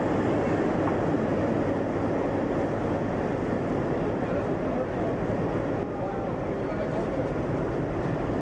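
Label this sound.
diesel locomotive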